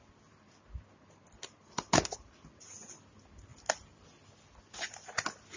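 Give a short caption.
A cardboard parcel being cut open with a knife: the blade scraping and slitting through packing tape and cardboard, with sharp taps and knocks as the box is handled.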